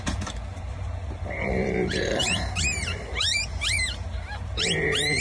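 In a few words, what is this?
puppy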